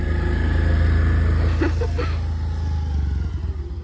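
Honda Activa scooter's engine running close by, strongest for the first three seconds and then easing off.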